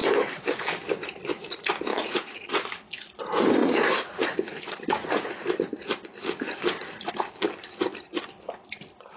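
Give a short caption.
A person eating jjamppong noodle soup close to the microphone: wet chewing and crunching of noodles and crisp bean sprouts, with about five louder bursts spread through.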